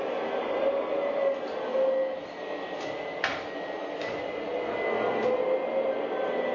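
Electric hydraulic pump and valves of a 1/14 Kabolite K970-200 RC front-shovel excavator whining steadily as the boom and bucket move, the pitch wavering with the load, with one sharp click about halfway through.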